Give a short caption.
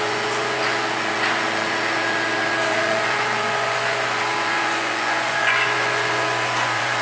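Bottle-filling line of a two-head gravity filler running: conveyor and turntable motors hum steadily.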